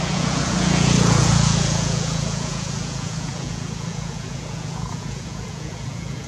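A motor vehicle passing by, its engine and road noise swelling to a peak about a second in and then slowly fading.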